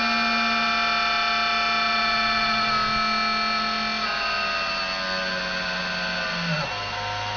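Creality Halot 8K resin 3D printer running after being switched on: a noisy motor whine of several steady tones that steps down in pitch about four and six and a half seconds in, then cuts off near the end.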